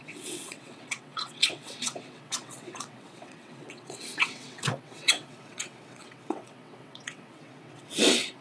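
A person chewing food close to the microphone, with irregular wet mouth clicks and lip smacks. Near the end there is one brief, louder burst of noise.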